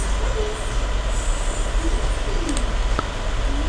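Steady low hum and faint hiss of a computer recording microphone, with a single mouse click about three seconds in.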